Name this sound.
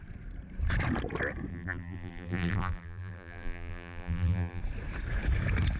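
water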